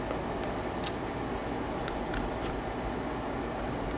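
Steady background hiss and hum, with a few faint soft taps about a second and two to three seconds in as a gold ink dauber is dabbed onto paper.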